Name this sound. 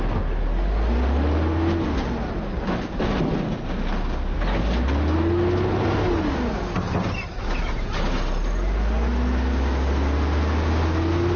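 garbage truck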